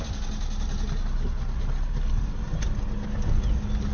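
Ford EcoSport driving on the road: steady low engine and road rumble.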